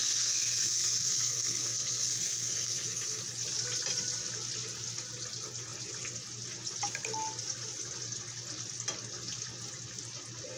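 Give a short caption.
Hot oil sizzling steadily under catfish and green tomato slices frying on the stove.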